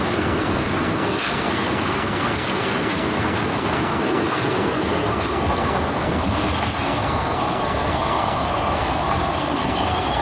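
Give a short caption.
Freight train rolling past close by.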